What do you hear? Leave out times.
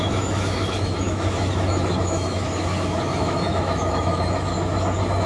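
Zoomlion bulldozer at work pushing gravel: a steady low engine drone under high, steady squealing from its steel tracks.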